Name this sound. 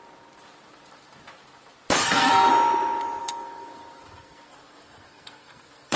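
revolver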